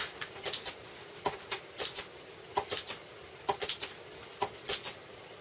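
Small push button being pressed and released repeatedly, with the timer board's relay switching: about a dozen sharp clicks, mostly in quick groups of two or three.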